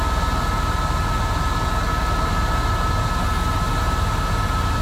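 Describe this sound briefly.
Helicopter cabin noise.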